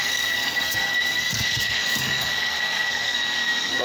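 Two sharp knocks from hand tools at work on the bus's rear brake, about a second and a half and two seconds in, over a steady high-pitched whine and hiss of shop machinery.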